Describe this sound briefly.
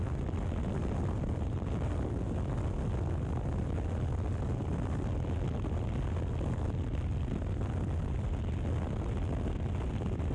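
Motorcycle riding at speed, recorded on a bike- or helmet-mounted camera: steady wind rush on the microphone over engine and road noise.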